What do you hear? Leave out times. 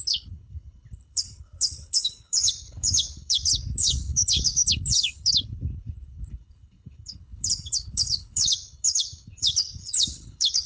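Saffron finches chirping and singing in repeated runs of sharp, high notes, with short pauses between runs.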